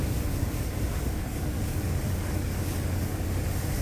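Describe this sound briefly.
Engines of a fast passenger ferry running steadily at cruising speed, heard from inside the cabin: a deep, even drone with a rushing hiss of water and spray along the hull.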